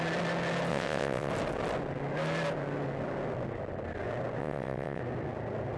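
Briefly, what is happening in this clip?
Saloon racing car's engine heard from inside the car under race load, its pitch climbing repeatedly as it accelerates and dropping back at each lift or gear change. Steady wind and road noise runs underneath.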